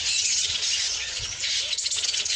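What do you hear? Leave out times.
Dense chorus of many small birds chirping and twittering at once.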